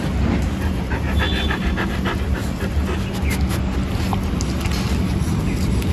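A dog panting close by, over a steady low background hum.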